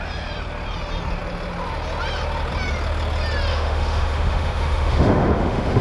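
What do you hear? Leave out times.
Diesel engine of a Volvo lorry running low and steady as it pulls a float past.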